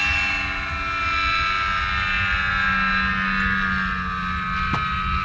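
The electric motor and propeller of a Dynam Cessna 188 RC plane in flight, a steady high whine that sinks slightly in pitch as it goes. A low wind rumble sits under it, with two small clicks near the end.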